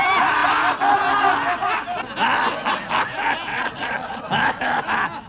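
Several people laughing, loud at first, then breaking into shorter bursts that grow quieter.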